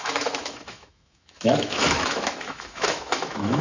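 Foil snack bag of cheese balls crinkling as it is held open and tipped, a dense run of small crackles. It is broken by a half-second silence just after a second in. Near the end, small corn puffs rattle out of the bag into a foam tray.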